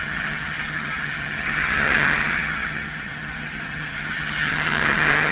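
Small sea waves breaking and washing up a sandy beach, the surf swelling twice about three seconds apart.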